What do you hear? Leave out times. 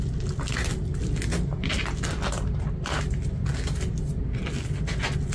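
Hands pressing a styrofoam block onto a foam sheet and smoothing the sheet along its edges: a scattering of short, faint rustles and scratches.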